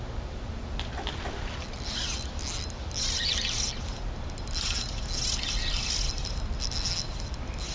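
Spinning or casting fishing reel worked in bursts, its gears whirring and clicking as line comes in or goes out, from about one and a half seconds in until near the end. A steady low rumble runs underneath.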